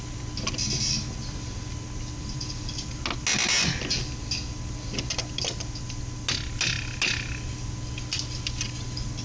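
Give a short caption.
Scattered metal clicks and taps of a pipe wrench working on an old valve and galvanized pipe fittings.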